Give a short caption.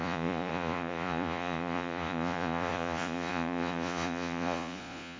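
Zanussi Super Jetsystem front-loading washing machine tumbling laundry in the rinse.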